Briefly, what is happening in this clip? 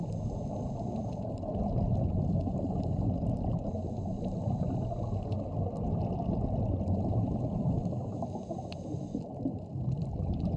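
Underwater sound on a scuba dive: a steady, muffled rush and gurgle of water.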